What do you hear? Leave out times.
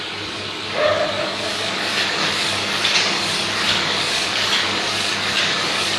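Large-format banner printer running as it prints, a steady mechanical whir.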